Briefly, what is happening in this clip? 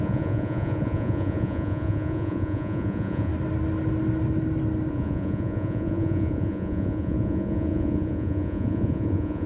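Krone BiG X self-propelled forage harvester running while it chops silage corn.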